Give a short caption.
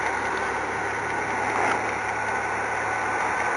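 AMC Pacer engine running after sitting unused since 1986.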